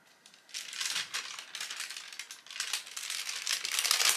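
Sheet of ironing paper crinkling as it is handled and peeled off fused beads on a plastic pegboard. It starts under a second in with a dense crackle that grows louder near the end.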